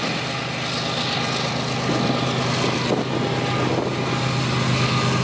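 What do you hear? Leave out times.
BNSF diesel-electric freight locomotives running, a steady low engine drone that grows louder as the lead units draw near.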